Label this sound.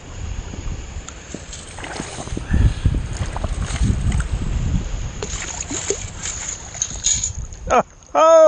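sand scoop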